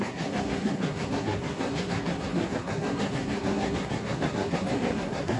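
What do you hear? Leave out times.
Steam locomotive getting under way.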